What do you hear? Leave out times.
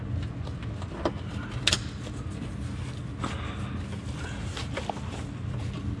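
Scattered clicks and rustles of plastic clips and fasteners as a side curtain airbag is pressed and clipped into a car's roof rail.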